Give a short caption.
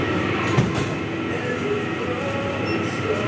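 Steady din of a busy fast-food restaurant counter.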